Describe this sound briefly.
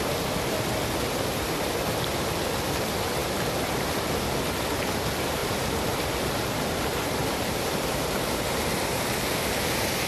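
Rows of arching fountain jets splashing steadily into a shallow pool: a continuous, even rush of falling water.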